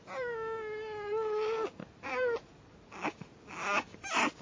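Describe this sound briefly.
Pug puppy screaming: a quick run of short, shrill cries that slide down in pitch.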